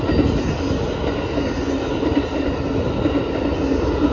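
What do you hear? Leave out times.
Amtrak passenger train passing close by.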